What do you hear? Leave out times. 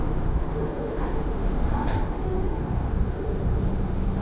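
Steady riding noise of a motor scooter on the move, picked up by a microphone inside the rider's helmet: a loud, even rush with the engine low underneath.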